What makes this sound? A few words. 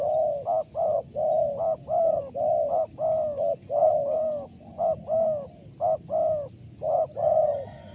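dove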